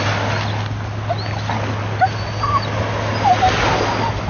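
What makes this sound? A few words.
dog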